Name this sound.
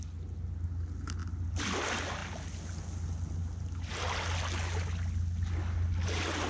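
sea waves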